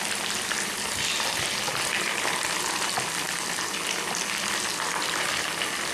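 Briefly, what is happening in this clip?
Breaded meatballs deep-frying in hot oil: a steady sizzle with fine, dense crackling.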